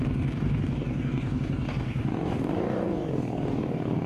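Harley-Davidson V-twin motorcycle engine idling, then revved once a little over two seconds in, the pitch rising and falling back to idle.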